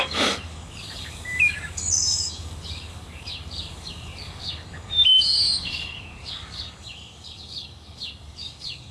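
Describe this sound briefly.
Woodland songbirds singing.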